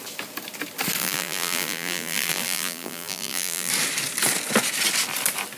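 Irregular rustling and crinkling handling noise with scattered light clicks, loudest in a sharp click about two seconds in.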